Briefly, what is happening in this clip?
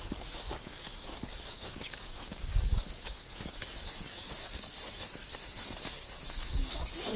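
A dense, steady high-pitched chorus of insects in dry prairie grass.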